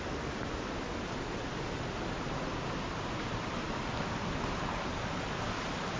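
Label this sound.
waterfall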